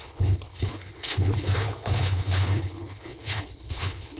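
Hands kneading soft shortbread dough in a glass bowl: faint, irregular squishing and dull knocks as the dough is pressed and gathered.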